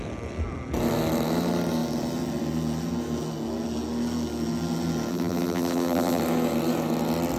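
Small petrol engine running at a steady speed, starting abruptly about a second in.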